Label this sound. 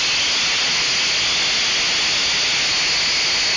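quadcopter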